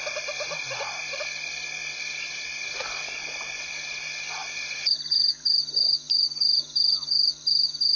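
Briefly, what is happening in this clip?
Night chorus of frogs and insects.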